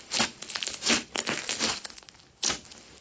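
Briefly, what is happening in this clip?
Hands squishing, poking and pressing a large blob of glossy slime, making sharp wet clicks and pops as trapped air is squeezed out.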